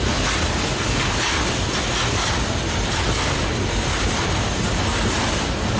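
CSX freight train's container flatcars and tank cars rolling past close by: a loud, steady rumble and rattle of steel wheels on rail.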